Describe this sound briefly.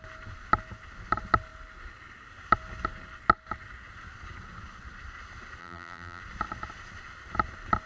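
Bicycle rolling down a snowy track: a steady rolling hiss from the tyres on snow, broken by frequent knocks and rattles as the bike goes over bumps.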